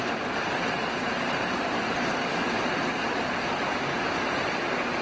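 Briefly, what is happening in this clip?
Heavy rain falling steadily, a dense even hiss with no letup.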